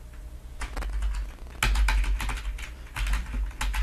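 Typing on a computer keyboard: quick runs of key clicks with short pauses between them.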